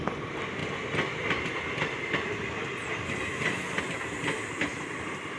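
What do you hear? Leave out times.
Indian Railways passenger train of ICF coaches running through at speed, its wheels clattering over the rail joints.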